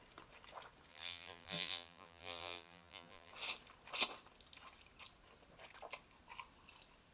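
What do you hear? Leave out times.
Close-miked noodle eating: a series of loud, hissy slurps as instant ramen noodles are sucked up.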